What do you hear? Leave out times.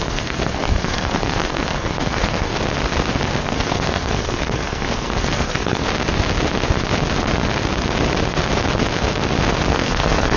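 Surface noise of an old film soundtrack with no programme sound.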